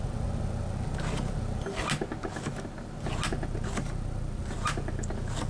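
Three sharp clicks about a second and a half apart, with a few fainter ticks, as fingers handle a small hatch cover on a model aircraft's fuselage, over a low steady hum.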